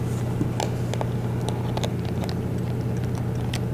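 Small screwdriver working the back screws of a handheld plastic gas detector loose: scattered faint clicks and ticks of metal on screw heads and plastic housing, over a steady low hum.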